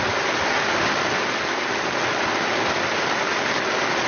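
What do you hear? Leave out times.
Heavy rain falling steadily on the sea and on a tarp canopy overhead, an even hiss that does not let up.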